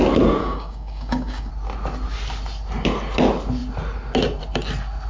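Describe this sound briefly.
Handling knocks and clicks from the side opening of an epoxy primer container being worked open by hand and with pliers: a few scattered light knocks.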